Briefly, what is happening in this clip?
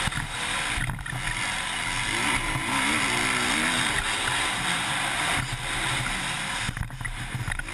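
Motocross dirt bike engine heard close up from the rider's helmet camera, revving hard and rising and falling in pitch through the gears at racing speed.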